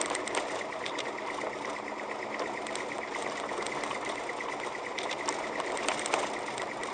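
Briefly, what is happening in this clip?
Car interior noise while driving on a snow-covered road: the engine and tyres run steadily with a fast, constant rattle and frequent sharp clicks over a low hum.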